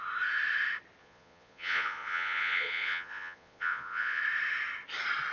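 Black grouse cocks giving their hissing 'sneeze' display calls at the lek: four hisses in quick succession, each about a second long. A short low bubbling note comes about two and a half seconds in.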